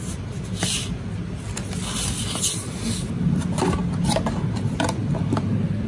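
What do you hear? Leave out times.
Paper and cardboard packaging handled up close.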